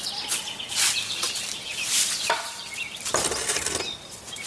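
Footsteps on dry leaves and grass, with two sharp knocks a little under a second apart, the first the loudest, as something is handled at a wooden loft doorway.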